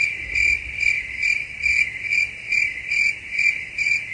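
Cricket-like insect chirping: a high trill pulsing evenly, a little over two chirps a second.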